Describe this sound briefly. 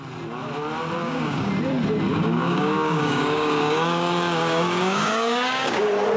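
Race car engines at high revs in edited clips.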